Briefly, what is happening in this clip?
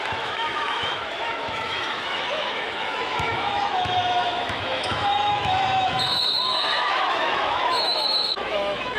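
Basketball dribbled on a hardwood gym floor amid steady crowd chatter in a large hall, with sneakers squeaking on the court.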